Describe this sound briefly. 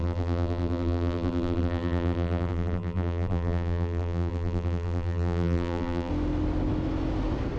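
Motorcycle cruising at about 50 km/h: steady wind rumble on the microphone over the engine's hum, whose pitch drifts a little as the throttle changes.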